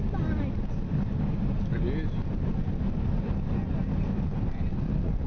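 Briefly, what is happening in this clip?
Steady low rumble of a car driving along a street: engine and road noise heard from the moving car.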